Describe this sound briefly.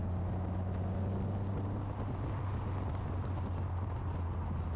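Westfield sports car's side exhaust droning steadily while cruising, heavily buffeted by wind on the microphone.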